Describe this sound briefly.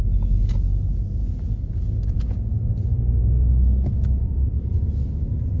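Steady low rumble of a car on the move.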